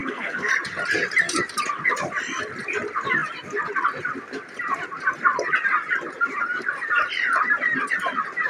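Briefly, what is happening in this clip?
A flock of young white broiler chickens calling continuously, many short overlapping calls blending into a steady chatter.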